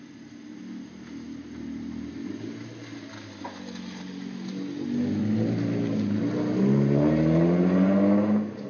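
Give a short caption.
Nissan 370Z V6 with long-tube headers and a 3-inch single exhaust idling just after starting.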